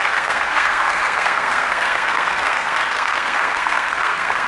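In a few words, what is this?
audience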